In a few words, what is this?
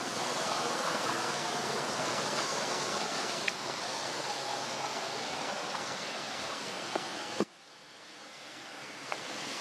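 rain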